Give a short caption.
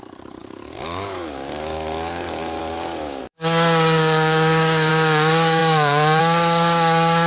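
Two-stroke gasoline chainsaw at full throttle, cutting through a thick log.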